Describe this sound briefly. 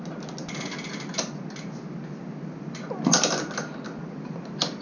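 Bicycle crank removal tool and left crank arm being worked by hand: scattered light metal clicks and clinks, with three short scraping rustles.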